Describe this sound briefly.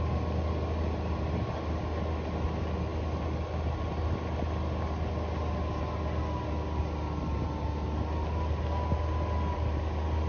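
ATV engine running steadily while riding a dirt track: a loud low drone with a faint wavering whine above it.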